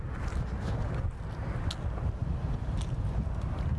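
Wind buffeting the microphone: an irregular low rumble, with a few faint clicks.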